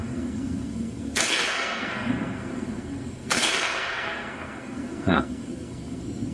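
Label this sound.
rifle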